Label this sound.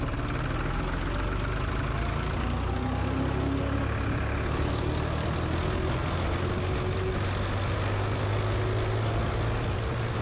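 tractor engine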